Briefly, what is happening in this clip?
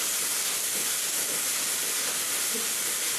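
Shrimp sautéing in melted butter in a frying pan: a steady sizzling hiss.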